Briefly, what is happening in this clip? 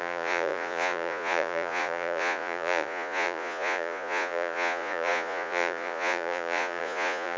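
Close-up lion panting in a quick, even rhythm, a lion cooling itself while resting in the midday heat.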